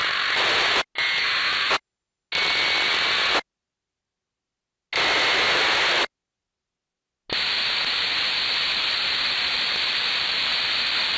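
Narrow-band FM receiver hiss from an RTL-SDR software radio, cutting in and out abruptly four times as the squelch opens and closes while tuning across the 2 m band, then running as steady static from about seven seconds in.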